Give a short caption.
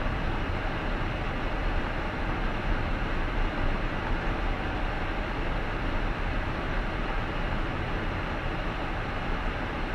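Steady road and tyre noise of a car driving, with a low engine hum.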